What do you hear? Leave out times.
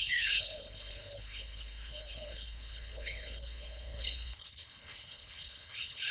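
Green-winged saltator (trinca-ferro) singing.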